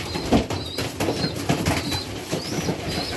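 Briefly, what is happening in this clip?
Pigeons cooing in a loft.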